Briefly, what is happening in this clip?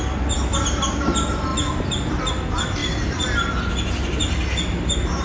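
Many small birds chirping, quick short high notes one after another, over a steady low rumble.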